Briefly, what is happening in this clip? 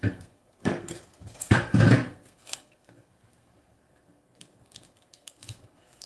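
Kapton tape being pulled off its roll in several short rasps.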